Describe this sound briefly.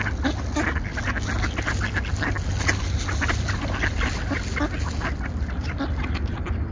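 A flock of ducks quacking and calling continually, many short calls overlapping, over a steady low rumble.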